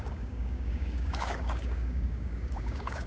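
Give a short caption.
Wind buffeting the microphone in a steady low rumble, with a few short rustles of dry grass or reeds along the bank.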